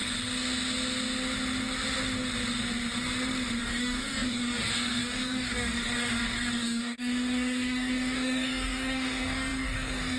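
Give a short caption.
Ford Fiesta S2000 rally car's 2.0-litre four-cylinder engine running at high revs, held at a nearly steady pitch for long stretches over a rush of wind and tyres on a snow-covered road.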